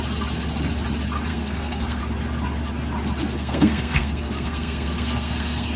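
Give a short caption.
Steady low background hum with a few faint, short knocks.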